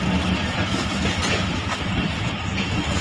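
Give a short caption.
Passenger train running, heard from inside a carriage at an open window: a steady rumble of wheels and coach with a constant low hum underneath.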